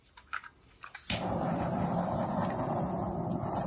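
Handheld butane craft torch clicked alight a little over a second in, then its flame hissing steadily.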